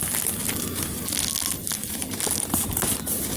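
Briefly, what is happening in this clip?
Clear plastic wrapping and packing tape being pulled and torn off a cardboard box, crinkling and crackling with sharp snaps.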